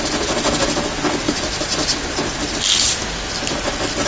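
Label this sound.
pen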